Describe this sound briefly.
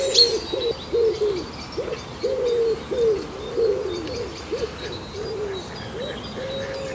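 A pigeon cooing.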